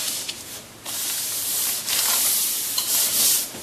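Hands rubbing and smoothing a paper-backed iron-on adhesive sheet flat over fabric: a soft, papery rubbing that picks up about a second in.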